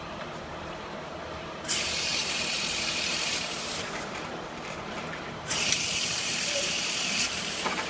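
Projectile tube-cleaning gun firing twice: two hissing pressure blasts of nearly two seconds each as cleaners are shot through condenser tubes, over a steady hum of plant machinery. A sharp click comes near the end.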